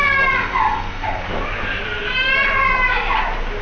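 A cat meowing twice, each call rising and then falling in pitch: one fades out about a second in, the other runs from about two seconds to three and a half.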